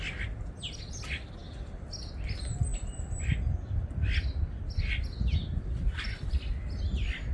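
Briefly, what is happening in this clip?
Garden birds chirping: many short, high calls scattered throughout, over a constant low rumble.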